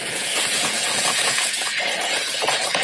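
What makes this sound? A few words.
running tap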